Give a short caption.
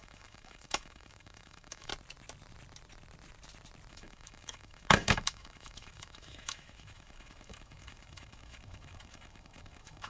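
Small clicks and knocks of hands tucking wires into the open plastic housing of a tillerpilot.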